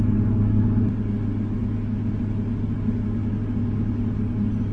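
Frigidaire 5,000 BTU subcompact air conditioner running on its fan alone, a steady low hum; the compressor has not come on yet.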